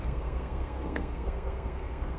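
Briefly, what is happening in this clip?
Steady low rumble of background vehicle noise, with a few faint light clicks.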